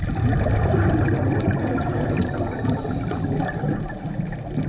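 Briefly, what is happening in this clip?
Scuba diver breathing underwater through a regulator: long rumbling bursts of exhaled bubbles.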